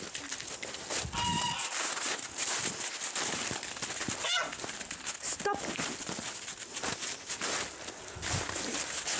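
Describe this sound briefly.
Domestic geese honking in short calls a few times, over constant crunching footsteps in snow.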